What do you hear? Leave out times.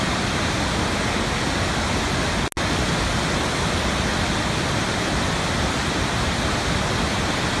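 A large waterfall with heavy white water plunging into a gorge makes a dense, steady rush.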